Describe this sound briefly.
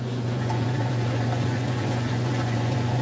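Magic Chef 20-pound top-load washer starting its final rinse spin and drain.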